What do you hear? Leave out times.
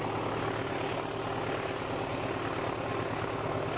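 A passenger train passing at speed.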